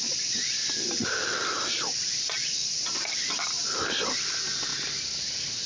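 A steady, high-pitched chorus of insects, with a few light taps of chopsticks against a metal cup in the middle.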